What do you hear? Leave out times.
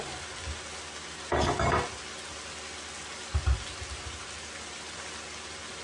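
A steaming pan of tomato-and-bean stew simmering on the hob with a steady low hiss.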